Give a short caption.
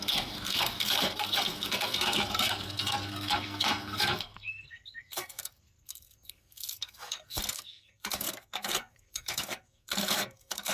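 Belt-driven meat grinder crushing a glass light bulb: a dense crunching and crackling of breaking glass over the machine's steady hum.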